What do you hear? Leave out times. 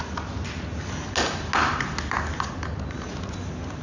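Knocks and taps from handling the parts of an upholstered furniture frame during assembly.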